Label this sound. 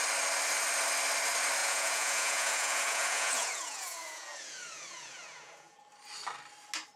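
miter saw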